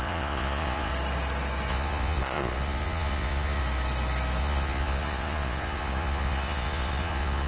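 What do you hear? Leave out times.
Komatsu PC88 excavator's diesel engine running steadily with its hydraulics working as the boom and arm move.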